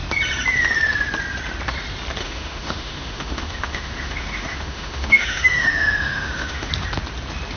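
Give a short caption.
Ruddy kingfisher calling.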